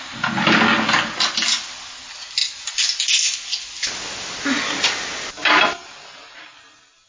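Hands opening a bedside drawer and rummaging in it, with rustling and small clicks as a medicine packet is handled, and one sharper click about five and a half seconds in.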